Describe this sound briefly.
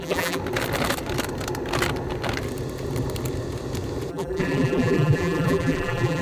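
Thin plastic glove crinkling and crackling as a gloved hand mixes shredded chicken in a wooden bowl.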